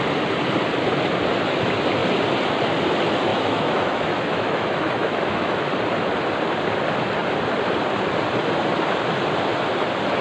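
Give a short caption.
River water rushing over rocks.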